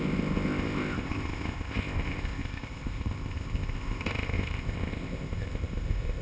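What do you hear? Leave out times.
Honda supermoto motorcycle engine running as it is ridden.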